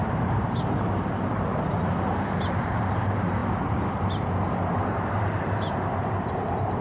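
Outdoor background: a steady low rumble with faint short bird chirps every second or two.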